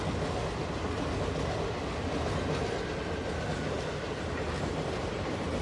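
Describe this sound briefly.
Passenger express hauled by a WAP-4 electric locomotive running past, its long rake of coaches clattering rhythmically over the rail joints.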